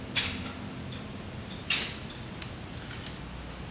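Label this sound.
spray paint can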